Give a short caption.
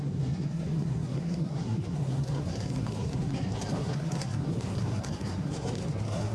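Light aircraft's propeller piston engine running at low taxi power: a steady low drone, with scattered faint ticks and rattles as the plane rolls over the rough grass strip.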